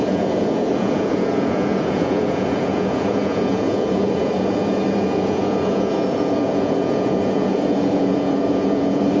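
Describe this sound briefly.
Techno 5x12 CNC router running: the 10 HP spindle spinning in its dust shoe as the head travels over the panels, a loud steady machine noise with several steady whining tones.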